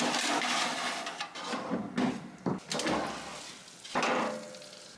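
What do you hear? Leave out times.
Kitchen handling sounds: a spoon clinking and scraping in a glass bowl, with dishes and utensils knocking on the counter.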